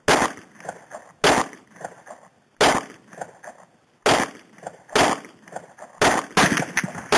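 Semi-automatic pistol being fired about nine times in slow single shots, each sharp report trailing off with a short echo. The first five shots come a second or more apart, and the last four come faster near the end.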